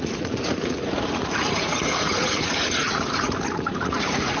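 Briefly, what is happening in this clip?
Camp cooking: a steady hiss under a steaming pot of soup broth on a camp stove, with a plastic bag of frozen vegetables rustling and things handled in a kitchen drawer.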